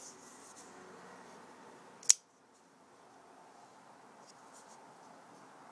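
Custom titanium flipper folding knife opened on its IKBS ball-bearing pivot. After a little handling rustle, the blade flips out and locks with one sharp metallic snap about two seconds in. A few faint ticks of handling follow.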